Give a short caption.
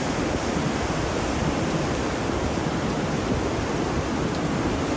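Ocean surf and wind in a steady, unbroken wash of noise.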